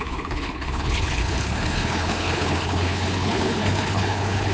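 Farmtrac 45 Valuemaxx tractor's diesel engine running under load, driving a Sonalika rotavator whose blades churn dry soil and break up brick rubble. About a second in, the sound grows louder as the rotavator digs in.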